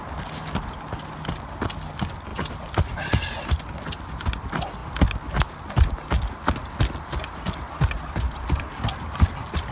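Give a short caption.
Running footsteps thudding on a packed dirt trail in a rapid, uneven beat, with the handheld phone jostling.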